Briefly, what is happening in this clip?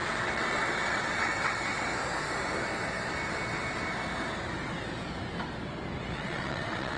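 Handheld electric air blower running steadily, blowing dust out of the open cabinet of an arc-welding machine.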